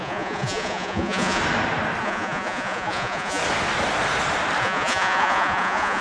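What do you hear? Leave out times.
Ice hockey play in a rink: a handful of sharp knocks and thuds from the puck and sticks against the boards and ice, over a steady scraping hiss of skates.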